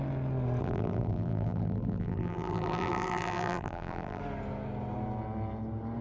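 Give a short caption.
Race car engines running on the circuit.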